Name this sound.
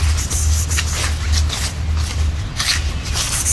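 footsteps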